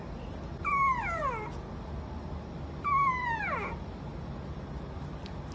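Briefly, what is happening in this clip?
A puppy asleep on its back whimpering and howling in its sleep.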